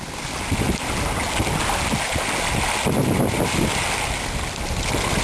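Wind buffeting the microphone in irregular gusts over the sea washing among slushy ice floes, the gusts strongest about three seconds in.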